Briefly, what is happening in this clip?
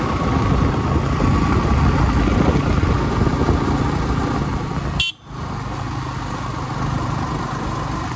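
Motorcycle running on the move, with a steady rush of road and wind noise heaviest at the low end.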